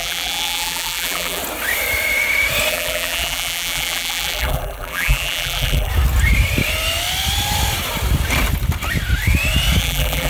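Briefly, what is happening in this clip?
Traxxas Slash 4x4 RC truck's electric motor and drivetrain whining, the pitch sweeping up and falling back again and again as the throttle is worked on tarmac.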